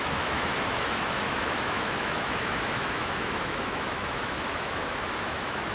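A steady, even hiss of noise that starts and stops abruptly.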